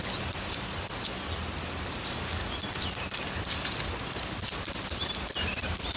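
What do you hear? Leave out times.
A pile of dry twigs and brushwood burning, crackling with sharp snaps.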